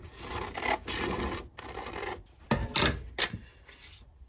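Scissors snipping through a sheet of printer paper, with the paper rustling, then two sharp knocks about three seconds in.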